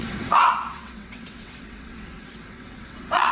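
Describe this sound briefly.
Small dog barking.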